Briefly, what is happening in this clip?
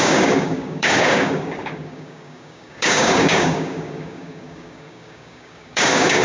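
Hammer blows on a large steel hydropower pipe.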